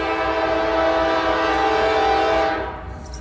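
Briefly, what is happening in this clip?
Diesel freight locomotive's air horn sounding the grade-crossing signal.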